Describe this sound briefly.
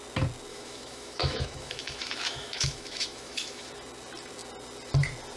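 Eating and handling of food and tableware.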